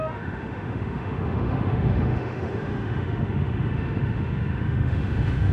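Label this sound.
level crossing alarm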